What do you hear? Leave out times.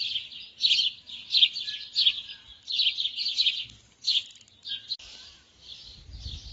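Small songbirds chirping.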